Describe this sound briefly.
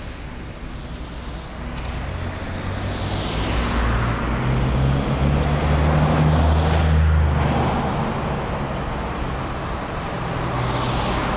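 Cars passing on a town road.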